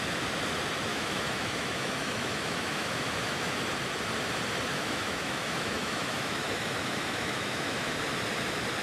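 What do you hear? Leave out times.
Small river waterfall: water pours over low, stepped rock ledges and churns into white foam below, a steady, unbroken rush.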